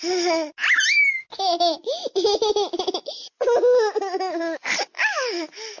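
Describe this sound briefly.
A recorded baby's laugh.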